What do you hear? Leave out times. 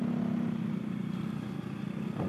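Motorcycle engine idling with an even low beat.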